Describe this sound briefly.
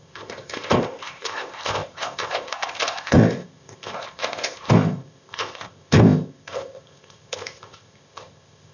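Plastic evaporator cover of an LG refrigerator being pressed into place by hand and snapping in: a run of clicks and knocks.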